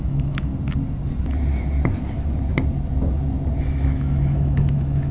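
Low, steady rumble of vehicle engines, with a few faint clicks over it.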